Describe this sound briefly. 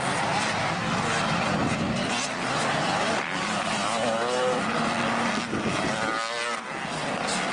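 Several motocross bikes revving hard as they race, their engine notes rising and falling over one another.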